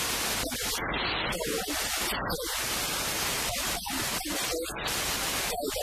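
Heavy static hiss across the recording, broken by brief dropouts, with a woman's amplified speech faintly underneath.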